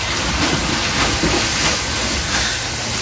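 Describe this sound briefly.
A large cardboard bike box scraping steadily as it is pushed and dragged across carpet.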